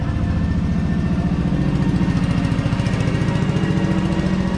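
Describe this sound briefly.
A small engine running steadily close by, with a fast, even low pulse that does not change.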